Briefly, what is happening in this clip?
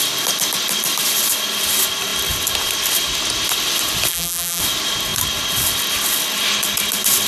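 Irregular clicks, snaps and rustling from bay tree branches and leaves being cut and pulled with hand tools.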